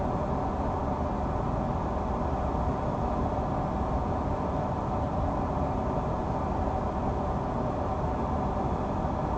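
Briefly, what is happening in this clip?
Steady cockpit noise of an Embraer 175 jet airliner in flight on approach: air rushing past the flight deck over the hum of the engines and systems, at an even loudness throughout.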